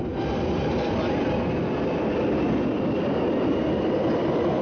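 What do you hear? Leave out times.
London Underground Northern line train pulling out of the platform: a loud, steady rumble of wheels on the rails.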